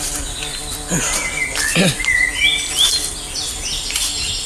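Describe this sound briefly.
Small birds chirping and calling in short repeated phrases, over a steady high insect buzz, with low thuds and rustles of footsteps through the undergrowth.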